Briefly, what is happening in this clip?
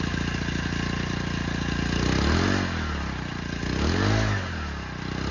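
Hangkai 4 hp single-cylinder four-stroke outboard motor, fitted with a homemade exhaust muffler pipe, running out of the water.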